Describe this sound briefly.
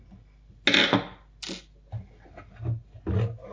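Sheet-metal lid and screwdriver handled on an audio unit's case: small clicks.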